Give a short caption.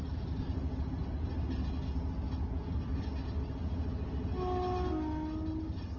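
Diesel passenger train running at speed, heard from inside the carriage: a steady rumble of the engine and wheels on the rails, with a constant hum.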